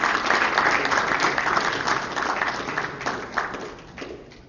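Audience applause: many hands clapping steadily, then dying away over the last couple of seconds to a few scattered final claps.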